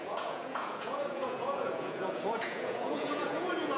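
Crowd of spectators talking among themselves in a large sports hall, many voices overlapping into an indistinct babble, with a few sharp clicks.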